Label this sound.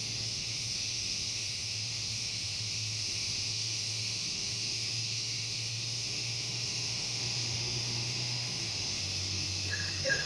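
insects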